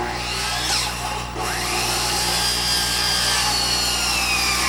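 Electric power tool running on wood: a whine that rises and falls in pitch, breaks off briefly about one and a half seconds in, then runs on with its pitch slowly sinking before cutting off abruptly.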